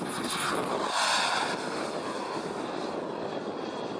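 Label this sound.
jet turbine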